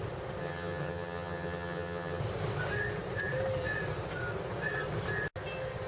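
Iveco Daily truck driving on tarmac, heard from inside the cab: a steady rumble of engine and road noise with rattling. A few short high-pitched notes sound near the middle, and the sound drops out for an instant near the end.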